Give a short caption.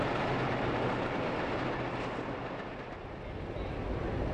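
Two NSW 44 class Alco diesel-electric locomotives hauling a passenger train past, their engines giving a steady low drone over the rumble of the train.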